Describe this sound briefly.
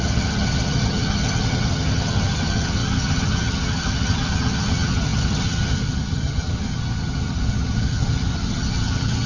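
Honda Valkyrie's flat-six engine idling steadily while its six carburetors are being synchronized.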